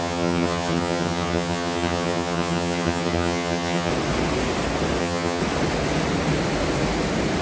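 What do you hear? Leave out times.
Waterfall plunging into its rock pool: loud, steady rushing of water churning into whitewater.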